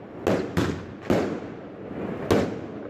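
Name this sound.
fireworks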